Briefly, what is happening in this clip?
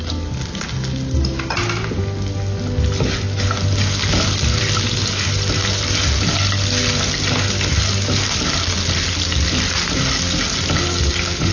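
Oil sizzling in a non-stick frying pan as a tempering of lentils, cashews, dried red chillies and green chillies fries, with sliced onion stirred in with a spatula.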